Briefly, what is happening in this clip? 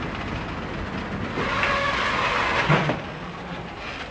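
Riveted steel passenger coaches rolling slowly past at close range: a steady low rumble of wheels on rail, with a few sharp clicks as the wheels pass over the rail joints.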